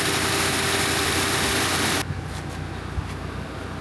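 Subaru Crosstrek flat-four engine idling with the air conditioning running, under a loud steady hiss that cuts off abruptly about two seconds in, leaving only the quieter engine sound.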